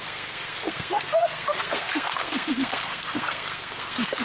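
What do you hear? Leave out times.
Shallow rocky stream flowing steadily over stones, with short snatches of voices now and then.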